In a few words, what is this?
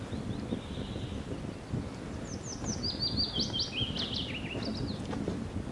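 bird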